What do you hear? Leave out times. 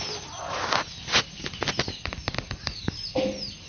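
Farmyard chickens clucking.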